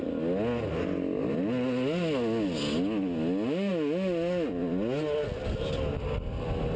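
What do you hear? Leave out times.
Yamaha YZ125 two-stroke single-cylinder motocross engine heard from on board while riding a dirt track. It revs up and falls back again and again as the throttle is worked.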